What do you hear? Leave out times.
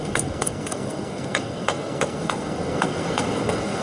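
Machete blade chopping a wooden stick on a chopping block in short, quick strokes.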